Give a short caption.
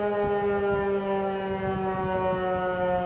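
Outdoor warning siren sounding and winding down, one steady wail whose pitch falls slowly and evenly.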